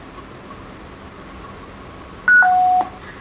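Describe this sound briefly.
Barrett 4050 HF transceiver sitting quietly between transmissions with a faint steady background hum.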